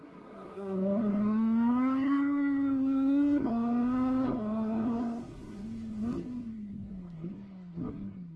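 Audi R8 V10 GT RWD's naturally aspirated V10 accelerating hard, its pitch climbing and then holding high, with sharp gear-shift cracks about three and a half and four and a half seconds in. It then eases off and runs quieter, with a few short rev blips and cracks as it slows.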